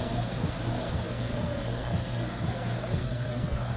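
Raw ribeye steak sizzling on a gas-fired Korean barbecue grill plate, a steady hiss with a low hum underneath.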